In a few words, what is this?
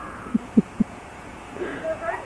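human voice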